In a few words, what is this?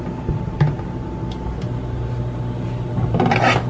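kitchen scissors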